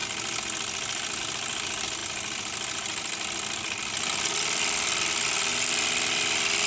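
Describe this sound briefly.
1926 Bowman 234 live-steam locomotive's oscillating cylinders chugging rapidly, with steady steam hiss.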